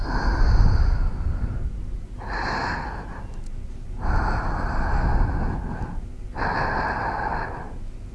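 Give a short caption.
Slow, soft breaths close to a binaural microphone, heard in the left ear only.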